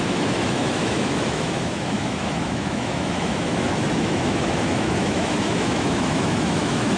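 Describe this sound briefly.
Wind and water noise, swelling a couple of times.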